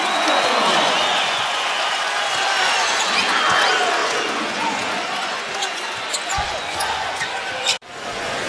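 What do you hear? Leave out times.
Basketball game in an arena.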